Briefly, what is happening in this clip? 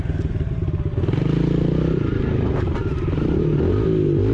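Pit bike engine running under way, its pitch rising and falling over and over as the throttle is opened and closed.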